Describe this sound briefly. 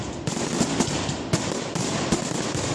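Fireworks display: aerial shells bursting in rapid, near-continuous succession, a dense barrage of bangs and pops with only brief lulls.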